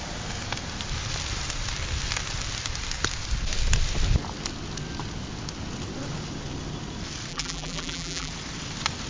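Open cooking fire under a grilling fish, crackling with scattered sharp pops. A brief loud low rumble comes about three and a half seconds in.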